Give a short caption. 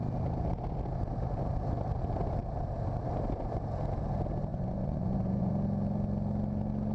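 Motorcycle engine pulling uphill, its pitch rising several times as it accelerates through the gears.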